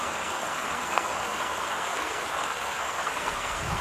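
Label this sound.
water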